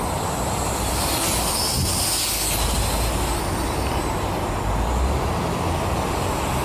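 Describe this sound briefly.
Steady outdoor road-traffic noise.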